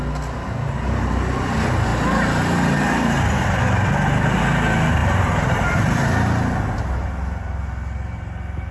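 Engine and rushing noise of a passing motor vehicle, building to its loudest about halfway through and then fading away.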